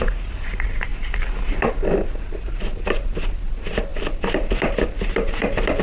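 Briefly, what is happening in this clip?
A paintbrush's bristles scrubbing dust off an electric fan motor's copper windings and metal frame: a continuous run of quick scratchy strokes with small clicks.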